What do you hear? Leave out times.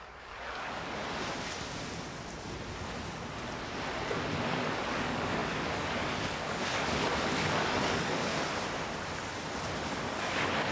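Swimming-pool water surging and sloshing as an earthquake shakes the pool.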